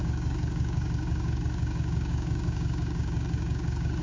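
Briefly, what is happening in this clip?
Light cab-over truck's engine idling steadily with a fast, even low pulse.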